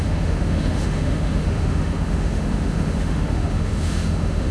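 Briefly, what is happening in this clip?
Abra water taxi's inboard diesel engine running steadily under way, a constant low drone heard from on board.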